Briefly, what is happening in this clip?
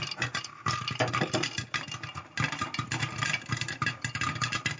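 Popcorn kernels popping rapidly and irregularly in hot ghee under a glass lid, with a steady low hum beneath the pops.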